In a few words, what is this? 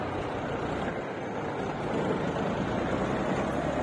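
diesel engine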